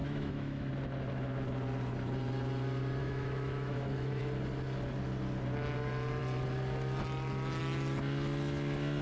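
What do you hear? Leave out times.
MGB race car's four-cylinder B-series engine heard from the cockpit, pulling hard with the revs climbing slowly.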